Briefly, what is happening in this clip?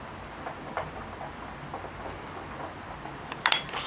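A pet rabbit chewing dry food, a faint run of quick crunching ticks.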